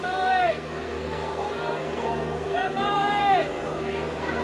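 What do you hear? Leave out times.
Riding lawn mower engine running steadily, growing slightly louder over the stretch.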